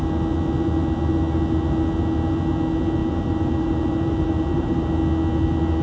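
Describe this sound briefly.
Boeing 737-700 cabin noise in flight: a steady drone from the CFM56-7B jet engines and airflow, with a constant hum running through it.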